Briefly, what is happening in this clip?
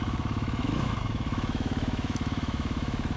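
Husqvarna FE 350 dirt bike's single-cylinder four-stroke engine running under load, its pitch rising and falling again and again as the throttle opens and closes.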